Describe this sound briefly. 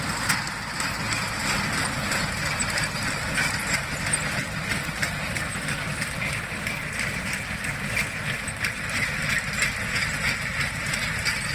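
Massey Ferguson tractor engine running steadily while it drives a Gallignani round baler through the hay.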